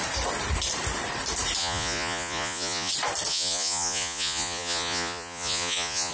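Storm rain falling and splashing close by, with many irregular sharp drips and splatters over a steady hiss. About half a second in, a gust of wind buffets the microphone.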